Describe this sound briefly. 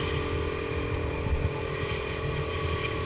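Go-kart engine running hard, heard from the driver's seat over a low rumble.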